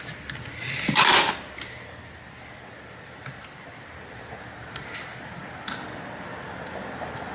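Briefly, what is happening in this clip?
A pick tool scraping and prying at the plastic housing of a portable Bluetooth speaker and the parts being handled: scattered clicks, scrapes and knocks.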